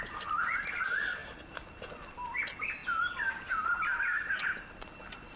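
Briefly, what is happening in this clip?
Birds chirping busily in short, rapid calls, with scattered small clicks from the fish being picked apart by hand.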